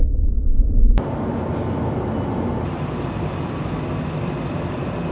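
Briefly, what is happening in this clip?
Wind and water rushing past an action camera on a speeding target boat, buffeting heavily, with a few sharp cracks from the aftermath of a blast on deck.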